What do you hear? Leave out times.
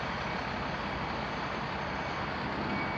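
Fire trucks' engines idling amid road traffic.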